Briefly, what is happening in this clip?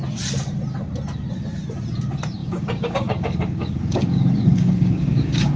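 Chickens clucking over a steady low hum.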